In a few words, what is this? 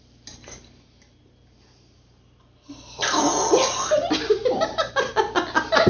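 child drinking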